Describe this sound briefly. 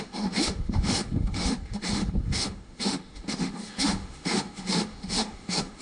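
Farrier's hoof rasp filing a horse's hoof on a hoof stand.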